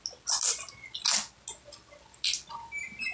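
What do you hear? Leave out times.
Close-up mouth sounds of a person eating instant ramen noodles: wet slurps and chewing.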